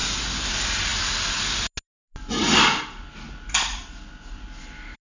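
A loud, steady hiss that cuts off abruptly about one and a half seconds in. It is followed by short gaps of dead silence and two brief rustling bursts, then a faint background.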